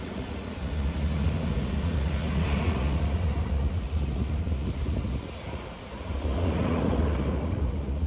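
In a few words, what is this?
jet engine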